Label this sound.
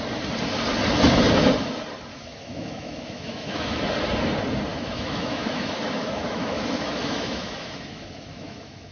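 ocean waves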